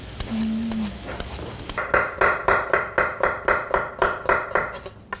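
Kitchen knife slicing an oven-roasted beet thinly on a cutting board: about a dozen quick, even strokes, roughly four a second, starting about one and a half seconds in. Before them there is a faint sizzle from a pan of sauce frying on the stove.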